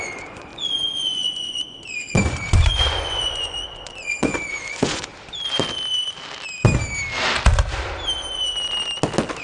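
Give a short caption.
Fireworks display heard from about 140 m.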